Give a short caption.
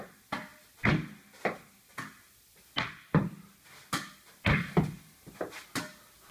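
Tennis ball struck with a racket and rebounding off the walls and floor of a small bare room.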